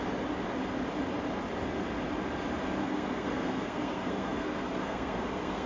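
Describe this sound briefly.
Steady running noise of a heavy diesel vehicle.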